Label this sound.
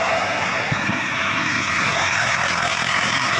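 tractor engine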